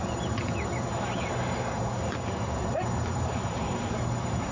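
Open-air background noise with a steady low rumble and hiss. Three short sharp clicks cut through it, the loudest about two seconds in.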